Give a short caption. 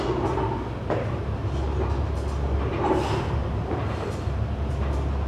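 Stacked iron weight plates on a viking press lever arm clanking and rattling several times as the arm is pressed up and lowered, over a steady low hum.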